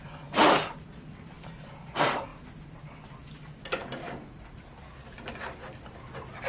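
Hard plastic clock parts being handled: the frame knocking and scraping against the housing, with two louder knocks near the start and a few lighter clicks after.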